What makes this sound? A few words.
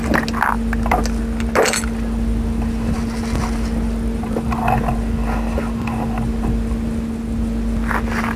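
metal parts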